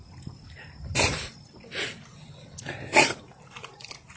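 Small flat-faced dog snorting and sneezing with its muzzle in the lake water, three short bursts.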